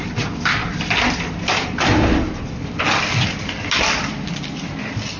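Scattered knocks and thumps with some rustling, the loudest thump about one and a half seconds in.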